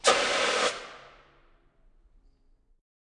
Extintor en taller
Extintor, fire extinguisher
sound, industrial, workshop, mechanical